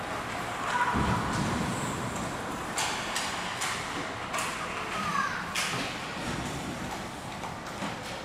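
Ice hockey play: a dull thud about a second in, then several sharp clacks of sticks and puck, with skates scraping on the ice.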